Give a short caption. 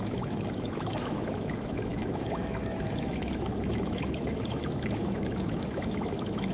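Water running and trickling steadily, with scattered faint clicks and a couple of brief faint whistles.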